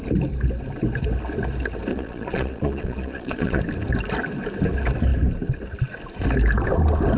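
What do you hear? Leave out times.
Water sloshing and gurgling heard underwater: muffled rushing and bubbling that swells and fades unevenly.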